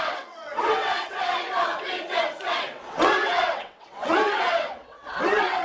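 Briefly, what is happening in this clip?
A crowd of football fans yelling and shouting in celebration, loud shouts coming one after another.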